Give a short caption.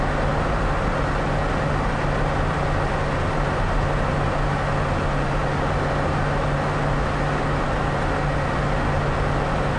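Steady drone of a running vehicle, with a low steady hum under an even wash of noise.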